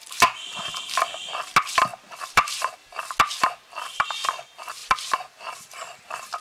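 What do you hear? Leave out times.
Stone roller (nora) crushing garlic cloves on a flat pitted grinding stone (shil): many irregular sharp knocks and crunches as stone strikes stone and the cloves crack.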